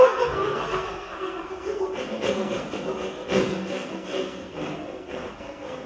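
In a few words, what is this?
laughter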